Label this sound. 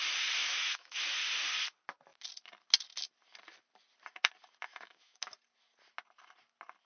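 drill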